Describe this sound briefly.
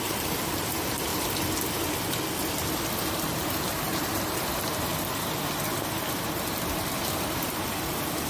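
Hailstones falling on a flat roof deck: a steady, dense clatter of many tiny ticks over a constant hiss.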